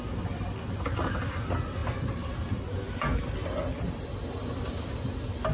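Small tamban fish deep-frying in a pan of oil, a steady sizzle, with wooden chopsticks clicking against the pan a few times, the loudest click about three seconds in. The fish are near the end of frying, almost crisp.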